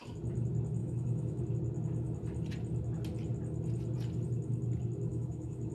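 A steady low rumbling hum starts abruptly under half a second in and runs on, with a few light clicks over it and a faint, constant high cricket trill behind.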